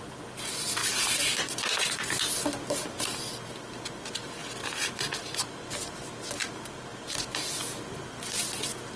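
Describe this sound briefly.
A sheet of origami paper being folded and creased by hand: crinkling and rustling, with many short, sharp crackles.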